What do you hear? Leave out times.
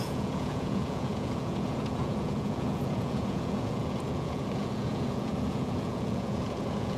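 Steady rush of tyre and wind noise from a vehicle driving at speed on fresh asphalt, with a low engine hum underneath.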